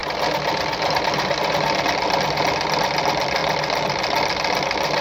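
Mercedes 340FB domestic sewing machine running steadily at speed, sewing one side of a buttonhole, with a rapid, even rhythm of needle strokes.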